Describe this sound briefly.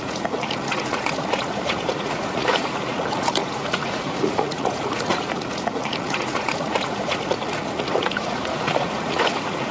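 Steady ambience of water lapping and trickling, flecked with many small clicks and crackles.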